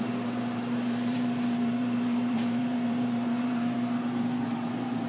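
Emco PC Mill 50 benchtop CNC mill humming steadily on one low tone while its axes are being zeroed.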